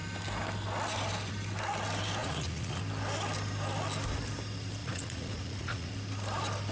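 Scale RC crawler's small electric motor and geared drivetrain whirring in short, repeated bursts of throttle as it crawls up a wooden slat ramp, with its tyres scraping and knocking on the boards.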